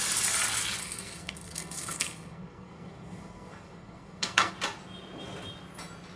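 Whole spices and curry leaves tipped into hot oil in a nonstick kadai: a burst of sizzling that is loudest for about a second and dies down over the next two, with a few small clicks. Two sharp knocks follow about four and a half seconds in.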